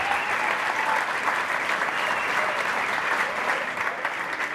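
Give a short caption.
Concert audience clapping and cheering.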